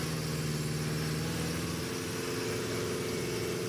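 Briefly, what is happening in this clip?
Suzuki Jimny 4x4's engine running at steady, raised revs as the vehicle works its way through a mud hole.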